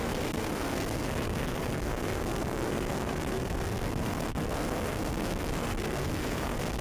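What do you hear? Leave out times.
Steady wind noise over the microphone of a motorcycle riding at speed, with the motorcycle's engine running underneath, its pitch drifting a little with the throttle.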